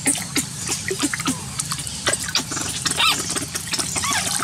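Water splashing and dripping as macaques swim and a wet baby macaque is lifted out of the water. A few short high squeaks come about three seconds in and again near the end.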